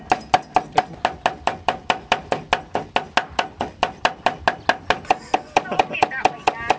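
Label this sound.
cleaver chopping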